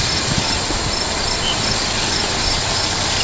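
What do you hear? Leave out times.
Steady high buzzing of insects in the bush.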